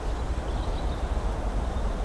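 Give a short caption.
Outdoor ambience: a steady low rumble and hiss, with small birds chirping in short bursts now and then.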